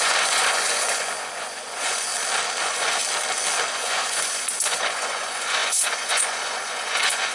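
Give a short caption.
Gas torch flame hissing steadily while heating the cast ear of a starter generator around a broken bolt, swelling louder several times.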